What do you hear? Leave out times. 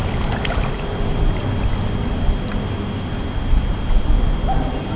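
Lake water splashing and lapping against a board as a man paddles it with his hands, over a steady low rumble.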